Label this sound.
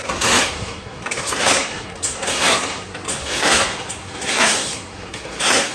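steel rods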